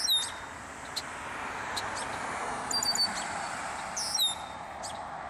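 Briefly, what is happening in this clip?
A bird calling.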